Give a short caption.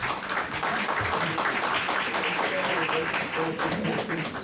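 Audience applauding, many hands clapping together.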